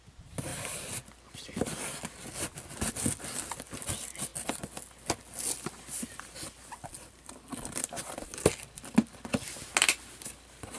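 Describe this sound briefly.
Cardboard shipping box being opened by hand: scissors cutting packing tape, tape tearing away, and cardboard flaps and paper crinkling.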